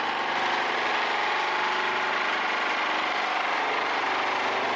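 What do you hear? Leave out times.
Vibratory pile hammer driving a steel pile: a loud, steady mechanical drone with a constant low hum and no separate hammer blows.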